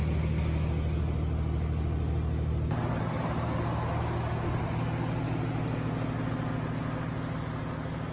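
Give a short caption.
FG Wilson 750 kVA diesel generator set with its Perkins engine running steadily on test, a deep, even drone.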